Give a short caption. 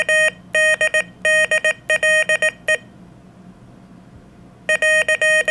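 Morse code sidetone from a Morserino keyer: a single steady mid-pitched beep keyed rapidly into dits and dahs.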